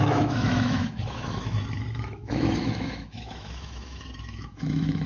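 Lion roaring: one loud, deep roar right at the start, fading over about a second, then two shorter, quieter roars about two and a half and five seconds in.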